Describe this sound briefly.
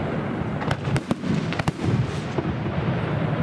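Aerial firework shells bursting in a display.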